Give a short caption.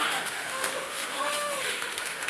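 Congregation clapping, a quick scatter of hand claps, with faint voices calling out in response early on.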